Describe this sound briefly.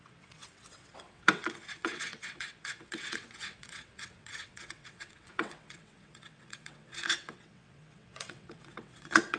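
Wing nuts being worked on the clamp studs and the wooden workpiece handled on the CNC bed.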